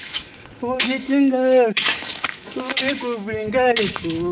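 A short-handled hoe chopping into dry soil, a sharp strike every second or so. Between the strikes a man's voice chants in long, held notes.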